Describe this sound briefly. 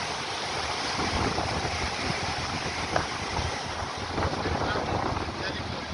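Indus River floodwater churning and rushing at Kotri Barrage: a steady, loud rushing noise of turbulent water. Wind buffets the microphone, with a few brief knocks.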